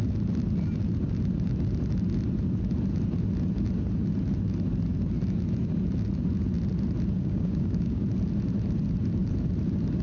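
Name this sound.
jet engine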